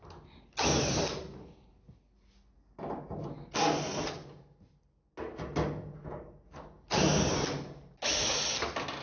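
Ryobi cordless drill/driver running in several short bursts as it backs screws out of a clothes dryer's sheet-metal front panel.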